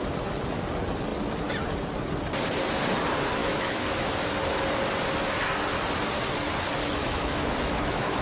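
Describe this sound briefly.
Loud, steady rushing noise of storm wind and heavy seas breaking over a ship, with a faint steady hum underneath.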